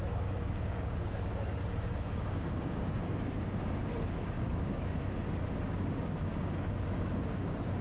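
Engines of an ambulance and a fire engine running as the vehicles crawl forward at walking pace: a steady low engine noise with no sirens. The sound grows a little fuller about two and a half seconds in.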